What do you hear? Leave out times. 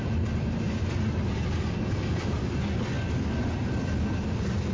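Loaded coal cars of a freight train rolling steadily past at close range: a continuous low rumble of steel wheels on rail, with irregular clicking and clacking over the rail joints.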